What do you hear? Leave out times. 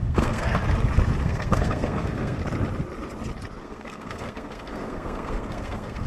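Mountain bike descending a gravel trail at speed: steady rumble and rattle of the tyres and bike over the surface, with wind buffeting the microphone.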